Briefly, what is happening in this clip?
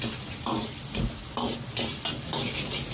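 Oil sizzling in an iron wok as garlic, ginger and dried chillies are stir-fried, with a metal wok ladle scraping and clacking against the pan over and over.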